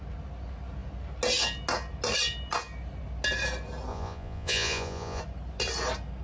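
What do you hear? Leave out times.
Metal ladle clanking and scraping against a wok as stir-fried pea shoots are scooped out onto a plate.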